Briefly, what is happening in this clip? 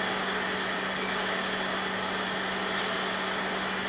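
Multi-spindle drilling machine with hydraulic slides running: a steady machine hum over even noise.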